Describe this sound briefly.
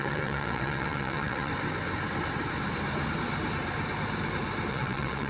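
Diesel engines of an FSD16 crawler bulldozer and a Cat 320B excavator running steadily under load while the dozer pushes soil.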